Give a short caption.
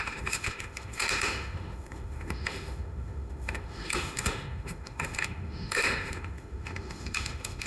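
Irregular small metal clicks and clinks as a nut and bolt on the motorcycle's ignition coil mount are worked loose by hand.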